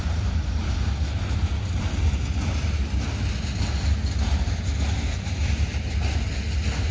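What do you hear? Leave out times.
Covered grain hopper cars of a long freight train rolling past on the rails: a steady low rumble with faint repeated wheel clicks.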